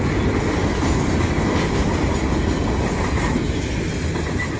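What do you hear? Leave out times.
CN mixed freight train's tank cars rolling past close up: a heavy rumble of steel wheels on rail with rapid clicking over the rail joints.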